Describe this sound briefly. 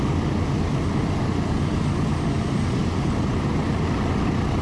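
Boeing B-29 Superfortress's four Wright R-3350 radial engines running steadily at low power, a loud, even, deep drone.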